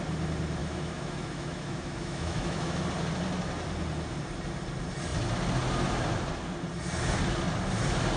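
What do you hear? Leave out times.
1969 Mercury Cougar's V8 idling steadily on its first start after sitting.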